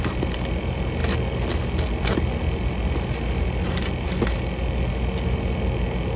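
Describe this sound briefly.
Steady low background hum.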